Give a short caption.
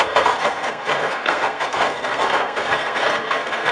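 Wet laundry tumbling in the turning drum of a Candy GrandO Simply-Fi front-loading washing machine, a steady rustling slosh with many small clicks.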